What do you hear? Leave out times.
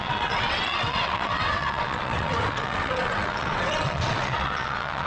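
Indoor volleyball match in a large, echoing gym: a steady din of players' and spectators' voices, with the ball thudding off hands and floor and athletic shoes squeaking on the court.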